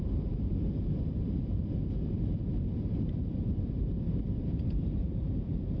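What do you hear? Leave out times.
Steady, loud low rumble of an airliner's jet engines and rushing air, heard from inside the passenger cabin during the climb after take-off.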